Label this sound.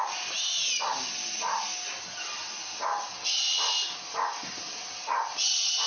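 cockatoo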